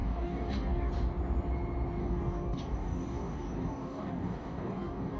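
Bantan Line local train running along the track, heard from inside the car: a steady low rumble with a faint steady hum and a few light clicks.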